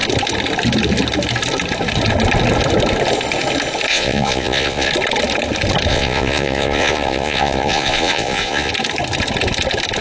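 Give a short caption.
Water noise picked up by a camera underwater: a muffled, uneven rushing with slow swells in the low end and many small clicks and crackles throughout.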